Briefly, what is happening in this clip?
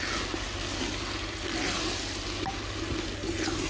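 Fresh fenugreek leaves being stirred with a wooden spatula in a clay pot, sizzling and rustling in the hot fried masala, with a few sharp knocks of the spatula against the pot.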